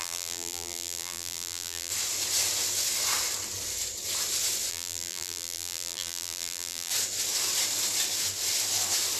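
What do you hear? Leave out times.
Plastic food-prep gloves crinkling and breadcrumbs rustling in irregular little crackles as hands press a breadcrumb coating onto a scotch egg. A steady high hiss runs underneath.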